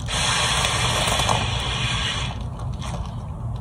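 A long breath blown out into a thin plastic bag held over the mouth, with the bag crinkling. It lasts about two seconds, then fades to faint rustling.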